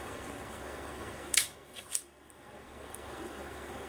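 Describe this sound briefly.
Hands handling and unwrapping a shrink-wrapped phone box on a tiled floor: scattered sharp clicks and taps of the box and plastic wrap.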